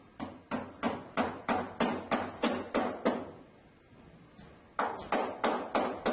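Hammer blows in quick succession, about three a second, in two runs with a short pause between them; the first run builds from light taps to hard strikes.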